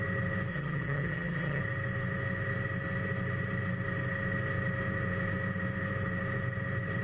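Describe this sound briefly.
Helicopter's turbine engine and rotor heard from inside the cockpit: a steady low rumble with a high, even turbine whine.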